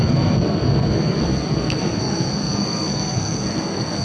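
Night insects trilling in two steady high tones over an even hiss, with one faint click about two seconds in.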